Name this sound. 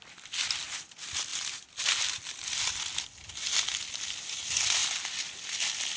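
footsteps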